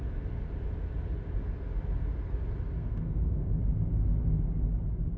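Steady low rumble of road and engine noise inside a moving car, growing a little louder about halfway through.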